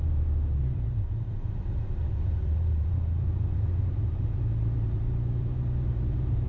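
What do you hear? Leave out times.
Western Star dump truck's diesel engine running as the truck drives, heard from inside the cab: a loud low drone whose pitch shifts a few times.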